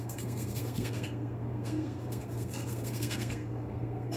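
A cleaver slicing through fatty pork on a plastic cutting board: a run of short scraping cuts, with one heavier knock of the blade on the board about a second in. A steady low hum runs underneath.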